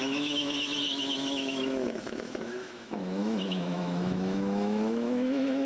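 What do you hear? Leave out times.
Mid-engined sports car launching off a drag strip start line and accelerating hard.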